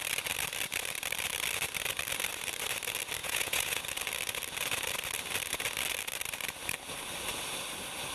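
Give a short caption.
Ground fountain firework burning with a steady hiss as it sprays sparks.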